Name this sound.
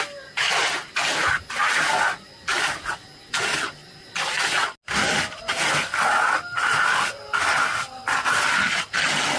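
scraping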